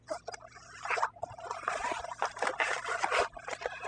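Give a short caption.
Padded nylon gig bag being opened: zipper and fabric rustling, with faint irregular clicks and scrapes as a plastic trumpet is lifted out of it.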